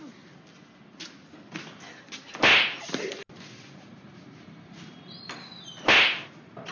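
Two loud, sharp cracks about three and a half seconds apart, each with a brief swishing tail, over faint background noise.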